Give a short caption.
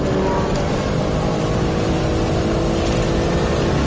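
BMW M3 Competition's twin-turbo inline-six under hard acceleration.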